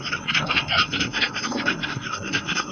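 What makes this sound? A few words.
paintbrush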